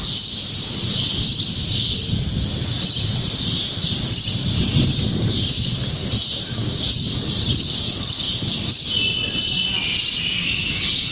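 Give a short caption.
Birds chirping and twittering continuously.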